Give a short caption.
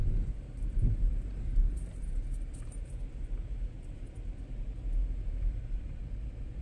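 Car driving slowly along an unpaved road, heard from inside: a steady low engine and road rumble with faint scattered clicks and rattles.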